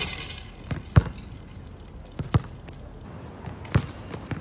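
A basketball dunk: the rim and backboard clatter loudly for about half a second. Then a basketball bounces on the outdoor court with a few sharp thuds, spaced more than a second apart.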